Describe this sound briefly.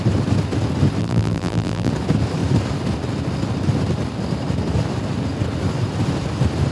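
Wind rushing and buffeting over the microphone of a Honda Forza scooter at riding speed, with engine and road noise beneath it.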